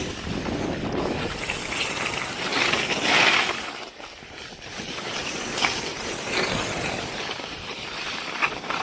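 Alpine skis sliding and carving on snow, the scraping hiss swelling and fading with the turns, mixed with wind rushing over the microphone.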